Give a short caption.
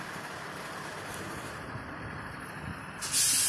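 Rear-loading garbage truck's diesel engine running steadily.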